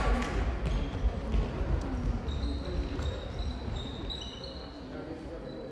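Indoor handball play in a sports hall: the players' shoes give several short, high squeaks on the court floor from about two and a half to four and a half seconds in, among the knock of the ball and voices echoing in the hall.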